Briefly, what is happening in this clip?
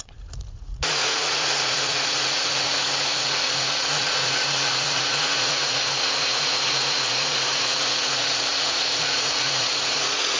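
A few light clicks as a pin spanner tightens the nut on an angle grinder's non-woven abrasive disc.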